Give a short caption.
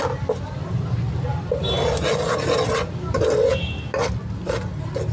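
Spatula scraping and stirring chopped garlic through a thick, sticky sauce in a granite-coated pan, in a run of irregular strokes, with a light sizzle underneath.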